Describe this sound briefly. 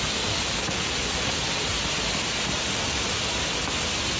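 Steady rushing roar of a high waterfall's falling water.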